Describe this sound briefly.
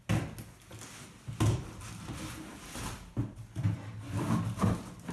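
Sword blade hacking and scraping at a cardboard shipping box: a string of irregular knocks, thuds and scrapes.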